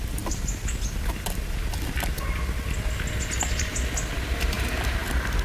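Scattered light taps and clicks at a wooden seed feeder, with a few brief high-pitched notes, over a steady low rumble.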